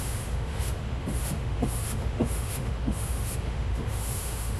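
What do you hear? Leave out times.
Hands and a squeegee rubbing and smoothing vinyl graphic film onto a car's body panel, making repeated short swishes and small ticks over a steady low hum.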